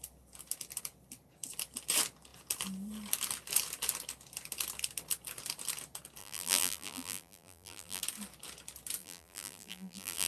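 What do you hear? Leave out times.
Clear plastic packaging crinkling and rustling as figure parts are unwrapped from plastic bags, with many small irregular clicks and taps of plastic pieces.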